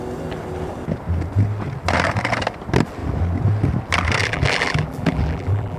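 Aggressive inline skates rolling on stone paving with a low rumble, and two scraping grinds on a ledge about one and a half and three and a half seconds in. Each grind is followed by a sharp clack of the skates landing.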